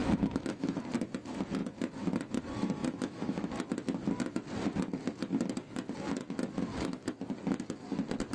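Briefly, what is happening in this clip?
Fireworks bursting overhead, the golden shells giving a dense, rapid crackling of many sharp pops throughout.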